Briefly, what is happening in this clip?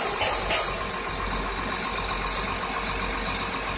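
Sinotruk HOWO sewage suction truck running, its engine idling under a steady high-pitched hiss.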